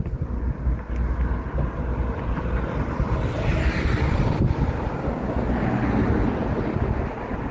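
A vehicle passes, its noise building to a peak about four seconds in and then fading, over a low rumble of wind on the microphone.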